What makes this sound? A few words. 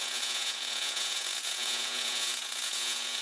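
welder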